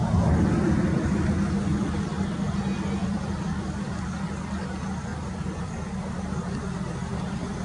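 Highway traffic of heavy diesel trucks and a bus running past, a steady engine hum with road noise that is loudest at the start and eases off over the first few seconds.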